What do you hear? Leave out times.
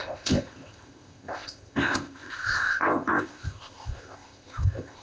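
Someone eating fast food at speed: irregular chewing, slurping and gulping noises with short clicks and rustles of the food packaging.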